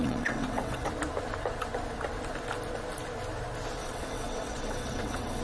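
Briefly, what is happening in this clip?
Close-miked eating: crunchy bites and chewing of food held in a crinkling foil wrapper, making many sharp clicks and crackles.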